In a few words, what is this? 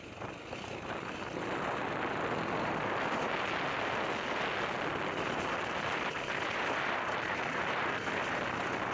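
dirt bike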